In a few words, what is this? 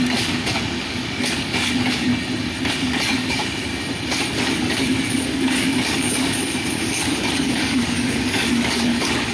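train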